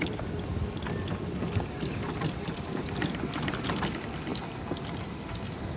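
Low, steady rumble of wind on the microphone outdoors, with a few faint small ticks.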